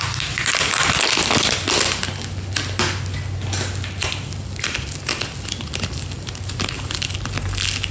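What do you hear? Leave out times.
Thin plastic bag crinkling and rustling as it is handled and squeezed to push soft slime out, in two spells.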